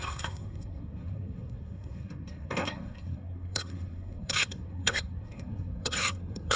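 A metal spoon scraping and clinking against a clay mortar and a plate as papaya salad is scooped out. The clinks are sparse at first and come quicker and sharper in the second half.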